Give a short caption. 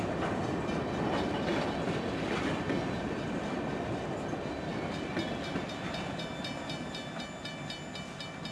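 Freight train's covered hopper cars rolling past.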